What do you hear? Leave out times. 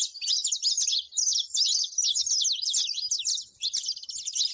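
A flock of saffron finches chattering: a dense, continuous mass of high chirps from many birds at once.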